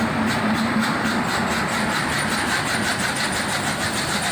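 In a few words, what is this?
electric locomotive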